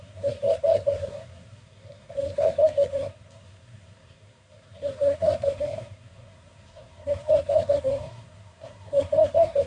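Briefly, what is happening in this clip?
A dove cooing.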